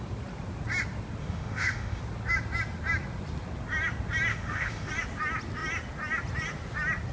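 A bird calling in a series of short, harsh notes: two single calls, then three in quick succession, then a steady run of about ten at roughly three a second.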